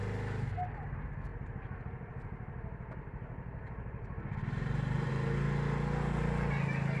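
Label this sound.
motor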